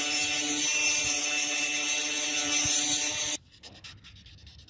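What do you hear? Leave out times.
Hand-held rotary tool with a small pink grinding stone running at high speed and grinding into steel, giving a steady whine over a hiss of grinding.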